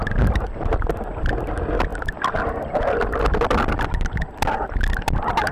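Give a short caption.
Stream water heard with the camera dipped below the surface: choppy, uneven gurgling and churning.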